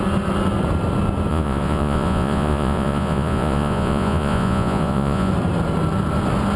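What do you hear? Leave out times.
DJI Phantom quadcopter's motors and propellers running loudly, heard from the camera on the drone itself: a steady buzz with several whining tones that drift up and down in pitch as the motors change speed.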